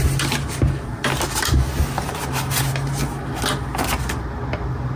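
Paper banknotes being handled and laid down: faint, crisp rustles and flicks of bills, busiest in the first couple of seconds and again about four seconds in.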